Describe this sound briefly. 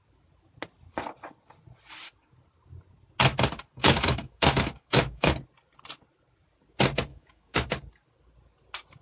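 UNIS tbm de luxe portable typewriter being worked by hand while a sheet of paper is loaded into it.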